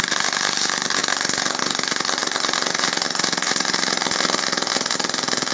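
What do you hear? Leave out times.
Pulsed MIG arc of an HTP ProPulse 200 brazing with silicone bronze wire and straight argon, laying a tack between a stainless steel elbow and a titanium exhaust pipe.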